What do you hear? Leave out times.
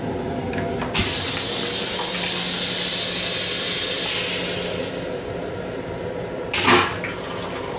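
Train toilet flushing: a clack.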